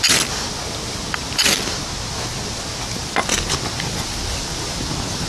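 A large knife's spine scraped hard down a ferrocerium rod twice, two sharp rasping strikes about a second and a half apart, throwing sparks that light a tinder bundle. A few lighter clicks follow later.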